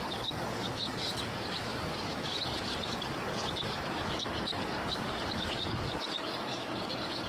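Flock of long-tailed ducks calling on the sea: many short, high notes repeated irregularly over a steady rush of wind and water.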